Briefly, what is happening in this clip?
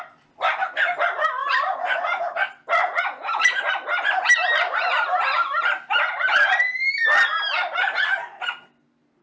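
Several miniature schnauzers barking loudly and without let-up, their barks overlapping, at someone arriving home at the front door.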